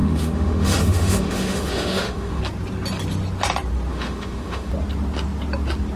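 Eating sounds: chewing, with scattered light clicks of metal chopsticks against a plastic takeout bowl, one sharper click about three and a half seconds in, over a low steady hum.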